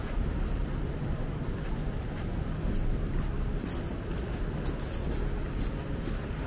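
Footsteps of a person walking: a run of light scuffs every half second or so over a low, steady background hum.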